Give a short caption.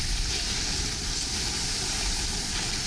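Wind buffeting a handheld GoPro's microphone during a fast ski descent, a steady low rumble, with the skis hissing and scraping over the snow in short irregular scrapes.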